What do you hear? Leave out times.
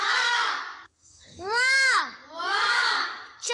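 A young girl calling out Hindi consonants one by one, three letters in all, each called syllable answered straight away by a chorus of children's voices repeating it.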